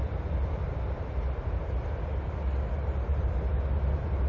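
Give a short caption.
Outdoor ambience of a steady low rumble, with a few faint, brief high bird chirps scattered through it.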